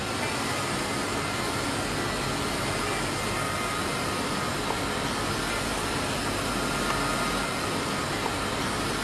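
WLtoys V929 Beetle toy quadcopter's small electric motors and propellers whirring steadily: an even hiss with faint steady whines in it.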